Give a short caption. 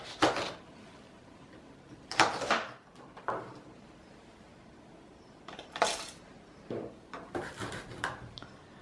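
Kitchen knife cutting small red chillies on a plastic cutting board.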